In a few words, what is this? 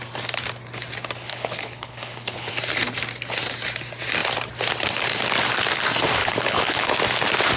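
paper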